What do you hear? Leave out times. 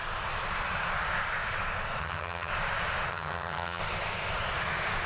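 Jet airliner engines passing close by.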